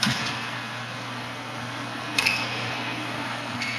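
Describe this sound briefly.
Badminton rally.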